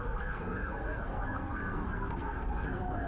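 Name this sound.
siren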